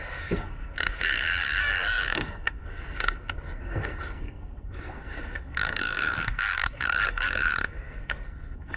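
Fishing reel's drag buzzing in bursts as a hooked fish pulls line off against it, the longest runs lasting a second or two with shorter spurts between.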